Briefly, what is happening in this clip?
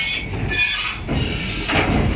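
JBJ-7 quilt blanket roll packing machine running: a steady low motor hum under irregular rustling and clattering as quilts are fed in and rolled.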